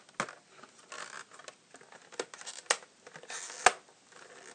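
Retail packaging being worked open by hand: scattered scrapes, rustles and light clicks, with a short rasping stretch that ends in a sharp click about three and a half seconds in.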